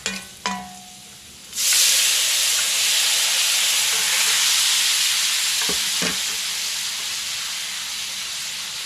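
A metal ladle clinks against a wok three times, then cooked pork chops are dropped into the hot wok of garlic and oil about one and a half seconds in, setting off a loud, steady sizzle that slowly eases. Two knocks come midway.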